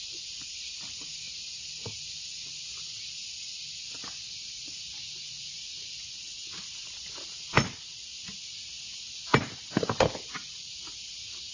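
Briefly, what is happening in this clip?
Hammer blows on stone: about a dozen sharp, irregular knocks, some single and some in quick clusters of two or three, over a steady high-pitched hiss.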